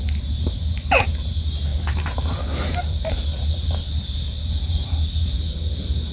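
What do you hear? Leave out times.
Evening outdoor ambience: crickets chirping steadily over a low rumble on the phone's microphone.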